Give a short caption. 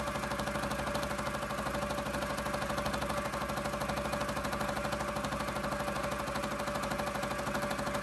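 Sieg SX2.7 milling machine with an end mill cutting an aluminium block: a steady hum of the motor and spindle with a fast, even chatter from the cutter.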